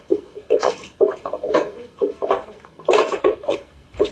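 Wooden churning stick (madhani) stirring buttermilk with ice and water in an aluminium pot, in short irregular sloshing strokes, while the fresh butter separates and rises to the top.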